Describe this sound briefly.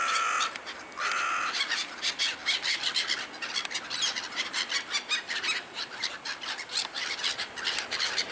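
A flock of black-headed gulls calling without a break, many harsh, high screeching calls overlapping.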